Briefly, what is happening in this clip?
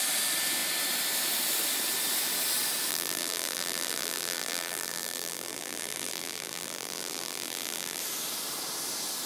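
Air-ambulance helicopter with its turbine engines and rotor running: a steady turbine whine over a loud rushing noise, growing gradually quieter.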